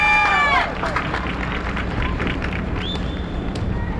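Stadium crowd cheering and clapping: loud held shouts break off under a second in, then scattered applause with claps, and one long whistle near the end.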